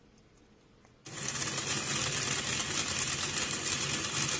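Small electric motor driving the 3D-printed gear train, wheels and coupling rods of a gauge one model locomotive chassis. It starts about a second in and then runs steadily with a high whirring rattle.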